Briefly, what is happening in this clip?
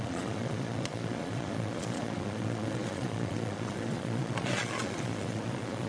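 Steady low machinery hum with an even rushing noise over it.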